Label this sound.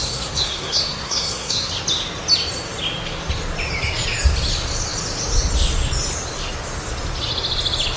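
birds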